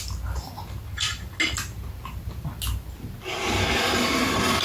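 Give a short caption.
Close-miked eating: scattered chewing and mouth clicks with light clinks of cutlery and dishes.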